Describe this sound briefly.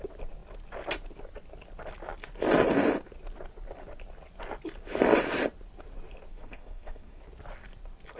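Close-miked eating of cream-sauced spaghetti: soft, wet chewing throughout, broken by about five short, loud slurps as noodles are sucked into the mouth.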